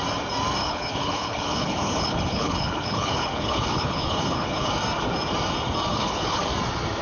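Wind rushing over the microphone while riding a Surron electric dirt bike, with a thin electric motor whine that rises and dips with speed.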